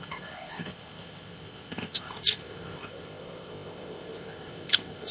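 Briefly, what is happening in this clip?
Baby long-tailed macaque screaming in thin, very high squeals. A few short chirps come first.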